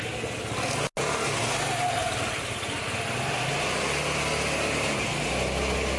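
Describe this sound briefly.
Busy street ambience: voices of passers-by.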